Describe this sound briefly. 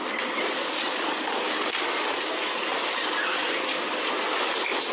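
Steady churning noise from a cargo ship's engine and propeller wash, broken by scattered sharp cracks and crunches as the ship's hull presses into small moored boats.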